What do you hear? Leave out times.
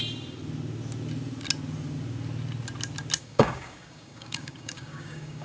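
Small steel parts of a hand riveter clicking and clinking as they are handled and fitted back into its head, a scatter of sharp clicks.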